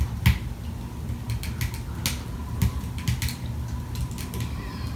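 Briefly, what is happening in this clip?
Wood fire crackling in a wood-burning stove.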